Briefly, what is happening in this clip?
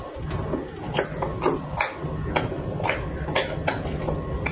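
Kitchen knife cutting shallots on a small wooden chopping board.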